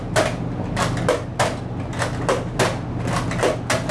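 Nerf blaster firing foam darts in quick succession, a sharp snap about three times a second, about a dozen shots.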